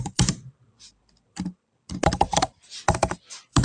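Computer keyboard being typed on: a few separate keystroke clicks, then small quick runs of them, with short pauses between.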